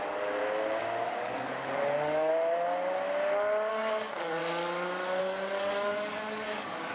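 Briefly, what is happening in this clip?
Ferrari 599 GTO's naturally aspirated 6.0-litre V12 accelerating hard, its note rising steadily with the revs.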